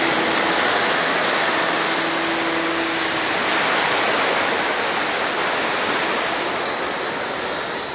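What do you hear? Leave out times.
Radio-controlled model plane's OS 61 nitro engine running at full throttle in flight, a steady high buzzing whine that swells and fades several times as the plane passes and turns.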